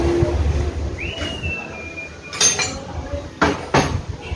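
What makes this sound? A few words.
metal clinks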